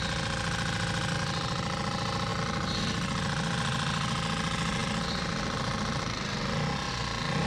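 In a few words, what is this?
engine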